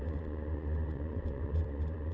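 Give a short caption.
Volkswagen Golf GTI driven at speed, heard from inside the cabin: a steady deep rumble of engine, tyres and road.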